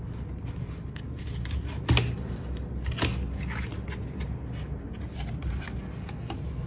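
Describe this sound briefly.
Cardboard and paper packaging of an Apple Watch Ultra box being handled: card sliding and scraping, paper inserts and a booklet rustling and rubbing, with a few sharp knocks and clicks.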